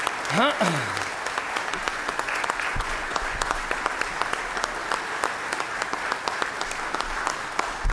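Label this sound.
applause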